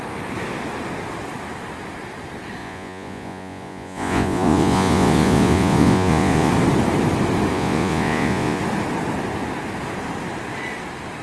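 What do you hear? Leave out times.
Ocean surf breaking and washing up a sandy beach, with some wind on the microphone. It comes in three swells.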